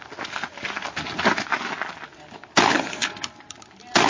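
A single loud gunshot about three-quarters of the way through, after a stretch of a few faint knocks and shuffling.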